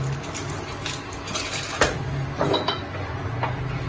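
A few sharp clinks and knocks of kitchen things being handled, as a small spice box is shaken over a metal kadai and set down on the counter, over a steady low hum.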